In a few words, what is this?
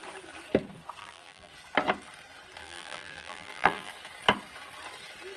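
cooking pot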